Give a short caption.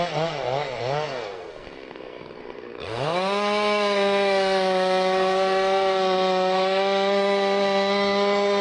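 Large two-stroke chainsaw with a 36-inch bar cutting through a log at full throttle, a steady high engine note.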